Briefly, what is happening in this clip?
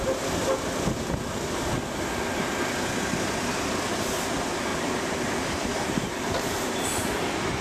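Passenger train cars rolling along the track, heard from beside the moving car: a steady rush of wheel and rail noise mixed with wind, with a few sharp clicks along the way.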